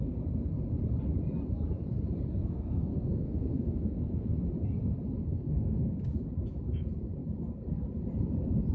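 Airbus A321 jet engines at takeoff power, heard from inside the cabin: a loud, steady low rumble.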